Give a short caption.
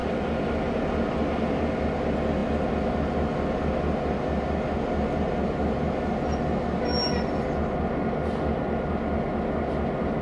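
Twin SSR S-class Streamliner diesel locomotives howling steadily at the head of a loaded grain train as they depart. Their EMD 16-567C two-stroke V16 engines hold an even, unbroken drone.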